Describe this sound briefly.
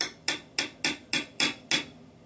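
Metal spoon clinking against a bowl as pancake batter is stirred.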